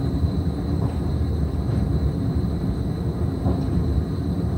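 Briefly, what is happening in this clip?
NS SGM Sprinter electric train heard from the driver's cab while running: a steady low rumble of wheels on track.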